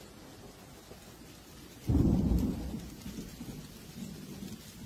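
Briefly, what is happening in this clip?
Thunder over steady rain.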